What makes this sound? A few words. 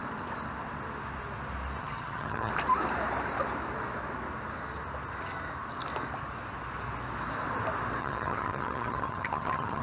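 canoe paddle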